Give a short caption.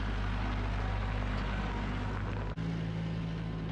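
New Holland tractor's diesel engine running steadily as the tractor drives past.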